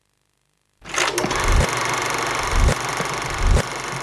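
Silence, then about a second in a steady mechanical clattering starts, with a few low thumps.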